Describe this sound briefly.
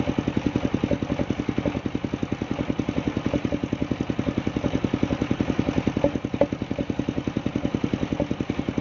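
Engine-driven circular sawmill blade cutting lengthwise through a coconut log.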